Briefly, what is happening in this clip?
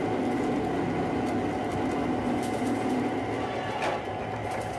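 Metal lathe running steadily while a single-point tool cuts a coarse thread into a metal bar.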